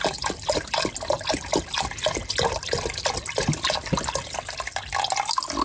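A thin stream of water pouring into a stockpot of beef broth, splashing and bubbling steadily as the pot is topped up to cover the roast.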